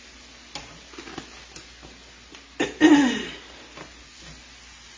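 A few light clicks and taps from the paprika shaker and spatula at the skillet, then about three seconds in a short wordless vocal sound from the woman, falling in pitch, which is the loudest thing here.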